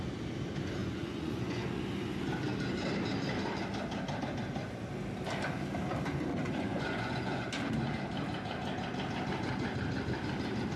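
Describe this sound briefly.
Caterpillar 320D excavator's diesel engine running steadily at work, with a few sharp knocks and thuds of rock and earth dropping into a steel tipper-truck body.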